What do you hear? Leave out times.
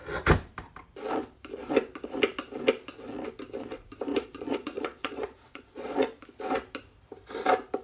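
Hand tools shaving and scraping the wood of a violin neck: quick runs of short knife strokes with pauses between them.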